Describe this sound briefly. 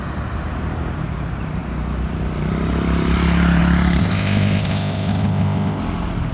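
Road traffic.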